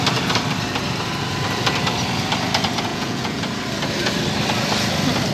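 Busy street-market din: a steady engine hum under the noise of a crowd, with many short clicks and clatters.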